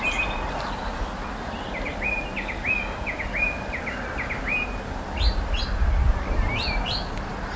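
Songbirds singing outdoors: a quick run of short, repeated high chirps for a few seconds, then a few scattered notes, over a faint steady hiss. A brief low rumble comes in about halfway through.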